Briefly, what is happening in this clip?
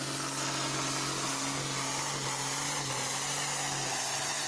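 International Harvester tractor's diesel engine running hard under full load, pulling a weight-transfer sled with a steady deep drone.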